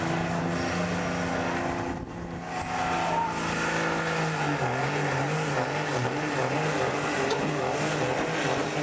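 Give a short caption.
Dodge Ram pickup's Cummins turbo-diesel held at steady revs.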